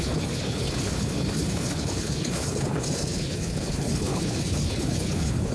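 Small ATV engine running steadily while being ridden, with wind buffeting the phone microphone.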